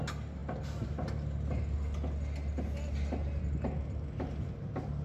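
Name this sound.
footsteps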